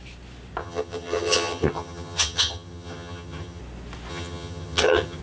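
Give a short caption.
Handling noise: scattered clicks and light knocks of a plastic USB battery pack and a small plastic camping lamp being picked up, worked and set down on a workbench.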